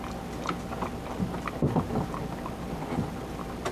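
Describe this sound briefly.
Java macaque chewing and smacking on mouthfuls of beef pot roast.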